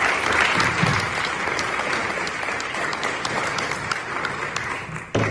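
Audience applauding, a dense patter of many hands clapping that stops suddenly near the end.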